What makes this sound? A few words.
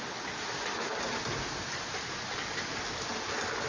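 rain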